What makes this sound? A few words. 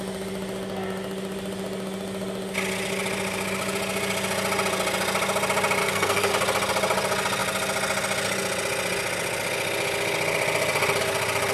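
scroll saw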